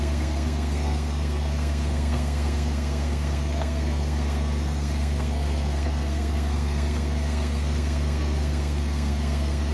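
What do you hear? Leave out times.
Large log band sawmill running with a loud, steady low hum.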